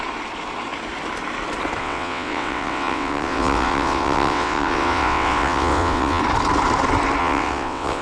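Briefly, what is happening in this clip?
Ride noise from an electric scooter with knobby off-road tyres rolling over a dirt and gravel trail.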